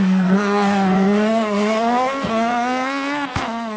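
Rally car's engine running hard at high revs as the car approaches and passes, its note steady and slowly rising. Short sharp cracks come about two and a half and three and a half seconds in, after which the sound fades as the car goes by.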